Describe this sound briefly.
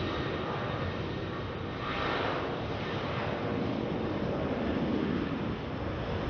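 Korean Air Airbus A330-300's twin Pratt & Whitney PW4168A turbofans at take-off thrust, loud with a steady whine. The pitch falls as the jet passes.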